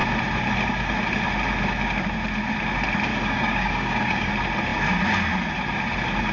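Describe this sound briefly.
Pro Stock dirt race car's V8 engine, heard on board, running steadily with no big revs.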